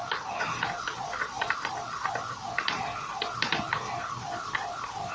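Small, sharp, irregular clicks of metal parts being handled on a ladies' wristwatch movement held in a movement holder, a quick cluster of them about three and a half seconds in. Behind them runs a faint falling tone that repeats about four times a second.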